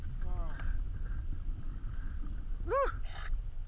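A steady low rumble of wind and water on a GoPro action camera's microphone, with faint laughter early on and a man's voice saying "very nice" about three seconds in.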